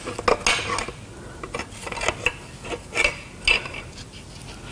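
Pliers clinking against a connecting rod and its cap inside a Toyota 2AR-FE engine's bottom end as the rod is worked loose: a series of light metal clicks and taps, the sharpest about half a second in.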